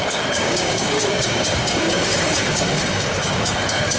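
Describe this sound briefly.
Griswold mechanical level-crossing bells ringing rapidly and steadily over the rumble and wheel clatter of a passing container freight train.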